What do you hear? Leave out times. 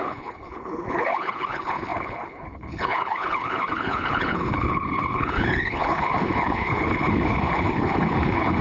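Onboard sound of a Hong Nor X2CRT radio-controlled truggy driving over gravel and grass, its motor rising and falling in pitch as it speeds up and slows.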